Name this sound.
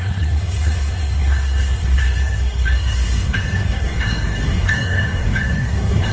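freight train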